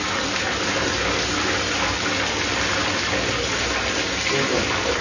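Tap water pouring steadily from a wall faucet and splashing onto fish piled in a plastic basin as they are rinsed.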